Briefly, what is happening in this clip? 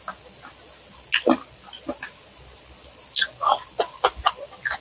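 A person chewing and biting food close to the microphone.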